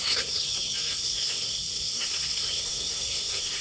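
Night insects, crickets, trilling steadily at a high pitch, with a few short chirps in the first half second. A brief rustle near the end.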